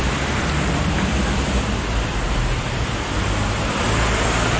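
Steady road traffic noise on a busy city street: the low hum of cars and buses running, with no single event standing out.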